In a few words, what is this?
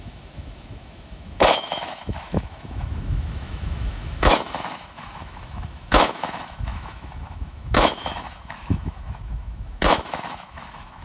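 pistol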